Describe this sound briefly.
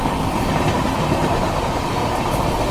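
Passenger train running at speed, heard from an open coach door.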